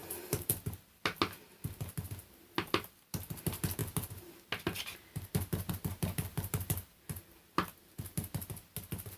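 Foam ink-blending tool dabbed repeatedly onto die-cut paper leaves on a mat, applying Distress Oxide ink: quick runs of soft taps, about five a second at the fastest, broken by short pauses.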